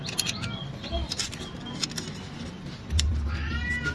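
Scattered light metallic clicks and taps of a wrench and feeler gauge working the valve adjuster on a motorcycle engine's cylinder head while the valve clearance is set. Near the end a low rumble and a short high call come in from the background.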